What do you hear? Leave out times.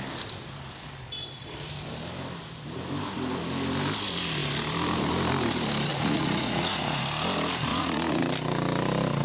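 Dirt bike engine revving hard and unevenly as the bike climbs a loose dirt slope.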